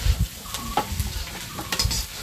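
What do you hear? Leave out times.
Garlic cloves, green chillies and dried loitta fish sizzling in hot oil in a steel karahi, with a metal spatula scraping and clicking against the pan as the mix is stirred.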